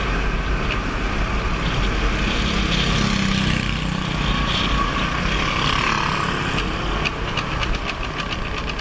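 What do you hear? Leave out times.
Motor scooter riding along a street, heard from a camera mounted on the bike: a steady engine and road noise with wind rumbling on the microphone.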